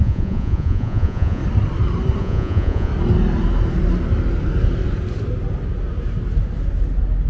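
Outdoor city ambience on a seaside promenade: a steady low rumble with distant traffic and faint voices, and a few sharp clicks near the end.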